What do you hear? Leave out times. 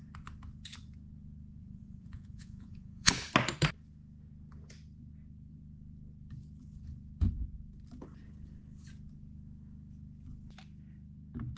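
Plumbing work on a 12-volt water pressure pump.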